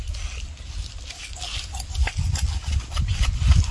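A knife cutting raw chicken on a wooden chopping block: scattered short clicks and taps of the blade and the gloved hands, over a low rumble that grows louder in the second half.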